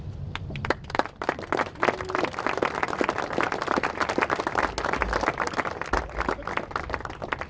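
Crowd applauding with many people clapping, building from about half a second in.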